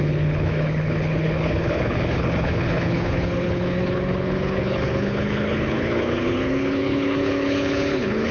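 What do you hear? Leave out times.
Chevrolet Silverado's Duramax diesel V8 at full throttle, dragging a weight-transfer pulling sled.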